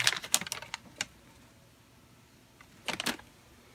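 Crinkly plastic bag of frozen vegetables being handled: a run of sharp crackles in the first second or so, and another short burst of crackling about three seconds in.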